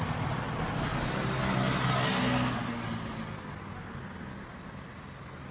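A road vehicle passing by: engine hum and tyre noise swell to a peak about two seconds in, then fade away.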